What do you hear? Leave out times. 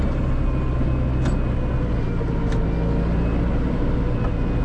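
Massey Ferguson 5445 tractor's Perkins 4.4-litre common-rail diesel running steadily, with a faint whine that wavers in pitch and a few sharp clicks.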